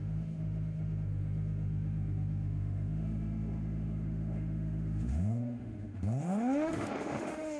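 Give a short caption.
Mk3 Volkswagen Golf's engine idling steadily.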